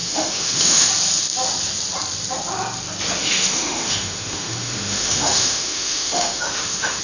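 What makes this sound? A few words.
wok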